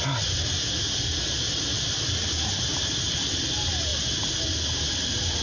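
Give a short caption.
Steady high-pitched chorus of insects buzzing.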